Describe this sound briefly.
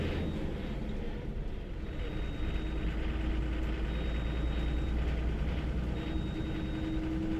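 Front-mounted diesel bus engine running under load, heard from the driver's cab beside the engine cover.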